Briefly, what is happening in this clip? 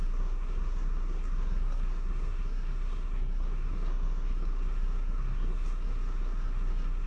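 Jelcz M121M city bus heard from inside the passenger cabin: its engine and running gear keep up a steady low drone.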